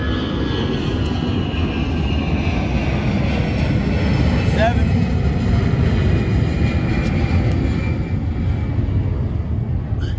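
Aircraft passing overhead: a loud, steady rumble with a whine that falls slowly in pitch.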